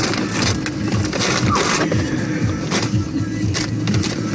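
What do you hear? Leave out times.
Paper fast-food bag rustling and crinkling in short, irregular bursts as a hen pheasant pokes its head into it and pecks inside.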